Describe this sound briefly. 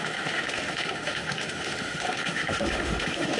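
Underwater ambient sound as heard by a submerged camera: a steady dense crackle of countless tiny clicks over a hiss.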